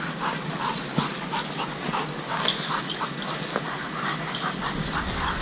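A dog panting in short, soft breaths, about two or three a second.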